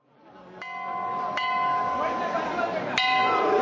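A metal signal bell struck three times with a hammer, unevenly spaced, each strike left ringing, over a steady crowd murmur. It is typical of the bell on a Málaga Holy Week trono, rung as the command to the bearers.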